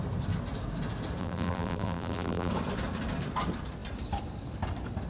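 Street ambience: a steady traffic hum that swells as a vehicle passes about halfway through, followed by scattered sharp clicks and a short high chirp.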